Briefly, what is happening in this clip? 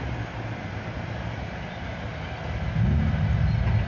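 Several BMW M3 race cars' engines running on the starting grid.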